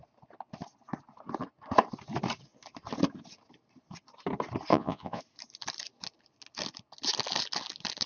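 Hands handling a cardboard trading-card box, with scattered light taps and rustles as the lid comes off. Near the end comes a dense crinkling and tearing as the foil card pack is ripped open.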